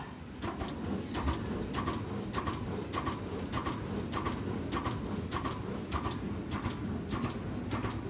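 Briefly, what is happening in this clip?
Paper roll-to-sheet cutting machine (sheeter) running.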